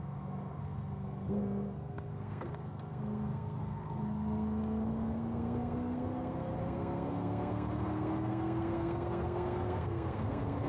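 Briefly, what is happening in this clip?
2011 Corvette Z06's 7.0-litre LS7 V8 at full throttle on a road course, heard over heavy wind rush.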